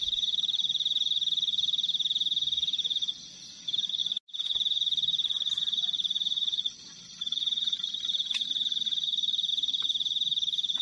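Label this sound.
animal call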